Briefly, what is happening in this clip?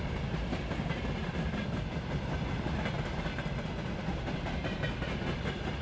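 Freight train of open gondola wagons rolling past close by: a steady rumble of wheels with clickety-clack over the rail joints, and thin squeals coming and going.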